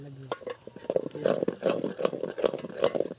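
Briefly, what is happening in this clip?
Metal ladle stirring a thick chicken curry in a metal pot, scraping and clinking against the pot's sides in an irregular rhythm, over the sizzle of the hot gravy.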